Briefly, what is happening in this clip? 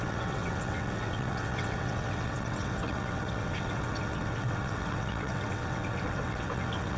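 Steady running of aquarium equipment: a low electrical hum under an even water trickle.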